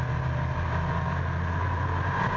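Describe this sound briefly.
Race truck's engine heard from inside the cab, running hard at racing speed, its pitch rising and falling with the throttle through the laps.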